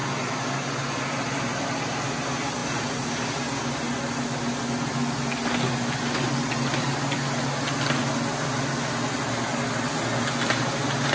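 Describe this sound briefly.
Paper folding machine running, its motor and air pump humming steadily.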